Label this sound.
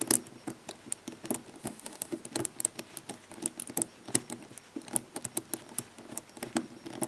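combination padlock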